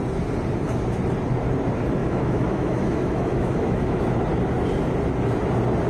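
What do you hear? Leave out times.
R62A New York City Subway train pulling out of the station. It starts with the last note of the door chime and the doors closing.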